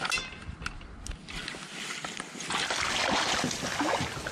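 Water splashing as a hooked fish thrashes at the surface beside a dock while being reeled in, picking up about three seconds in with several quick splashes.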